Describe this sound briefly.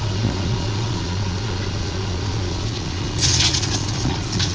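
JCB 3DX backhoe loader's diesel engine running steadily with a low hum while the backhoe digs soil.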